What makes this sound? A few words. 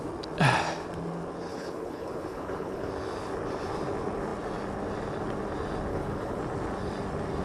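e-bike motor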